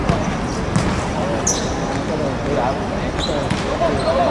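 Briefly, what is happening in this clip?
Footballers calling and shouting on the pitch during play, with a few sharp thuds of the ball being kicked.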